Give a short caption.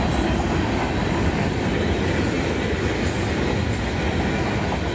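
Union Pacific manifest freight train's cars rolling past on the rails: a steady, loud rumble of wheels on track.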